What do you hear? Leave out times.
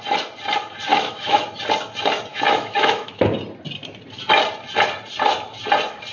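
Sliced raw mango being tossed in a stainless steel pot.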